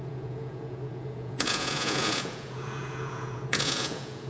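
Arc welder laying two short tack welds, one burst lasting just under a second about one and a half seconds in, then a shorter one near the end, to tack the swing arm to the kart's chassis. A steady low hum runs beneath.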